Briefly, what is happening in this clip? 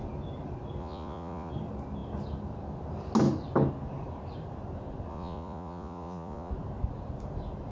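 Pruning secateurs handled at a wooden table.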